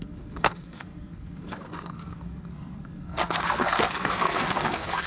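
Muddy water in a plastic basin being sloshed and splashed by a hand scrubbing a plastic toy train. The splashing starts loudly about three seconds in. Before that there are light drips and a single sharp click.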